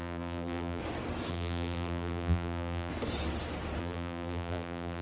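Cardboard shipping box being handled: a brief rustle of cardboard, then a single dull thump about two seconds in, over a steady low hum.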